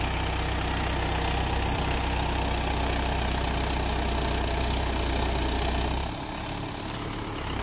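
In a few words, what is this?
tractor engine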